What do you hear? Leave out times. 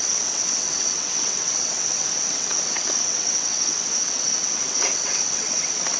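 Night insect chorus, likely crickets: one continuous high-pitched trill, with a few faint ticks.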